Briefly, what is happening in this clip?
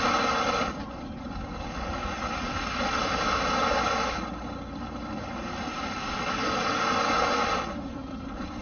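Eureka PowerSpeed vacuum cleaner's motor running with a regular surge.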